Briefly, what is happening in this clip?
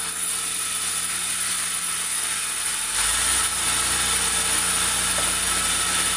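Sawmill band saw running steadily while sawing a soft, light pulai log lengthwise, a steady hum with a high whine.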